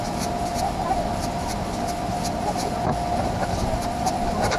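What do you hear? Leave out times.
Paintbrush stroking stain onto a wooden countertop.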